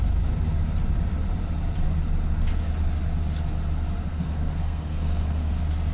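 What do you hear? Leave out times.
Steady low rumble of a bus's engine and running gear heard from inside the passenger cabin, with a few light clicks.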